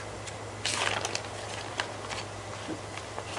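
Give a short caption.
Plastic zip-top bag crinkling and rustling in fits and starts as brined chicken breasts are pulled out of it and laid in a glass baking dish.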